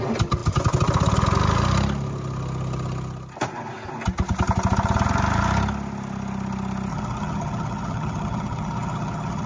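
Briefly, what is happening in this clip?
Detroit Diesel 2-71 two-stroke diesel cranking and catching on a cold start, in two loud rhythmic bursts.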